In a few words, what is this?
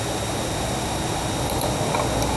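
computer mouse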